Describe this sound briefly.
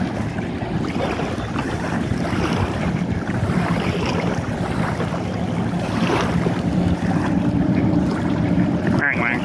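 Small waves washing and splashing against a paved riverbank, with wind on the microphone and a steady low engine hum from a boat on the river.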